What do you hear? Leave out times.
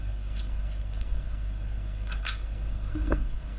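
Small metal clicks and light scrapes at irregular intervals as the code discs and spacers of an Abloy Easy disc-detainer cylinder lock are handled and worked off the core, over a low steady hum.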